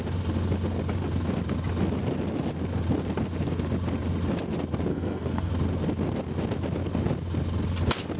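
Steady low drone of a utility vehicle's engine running, with shotgun shots: a loud one at the start and another about eight seconds in, and fainter reports in between.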